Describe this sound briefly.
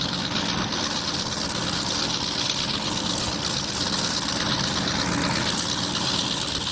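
Bass boat under way at a steady speed: its outboard engine running constantly beneath wind and water rushing past, with no change in pace.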